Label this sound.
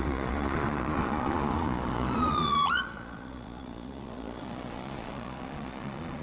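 siren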